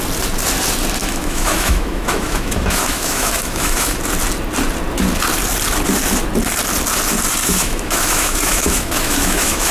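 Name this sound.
plastic wrap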